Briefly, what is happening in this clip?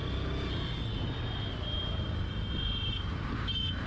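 Road traffic: a steady rumble of passing cars and motorbikes.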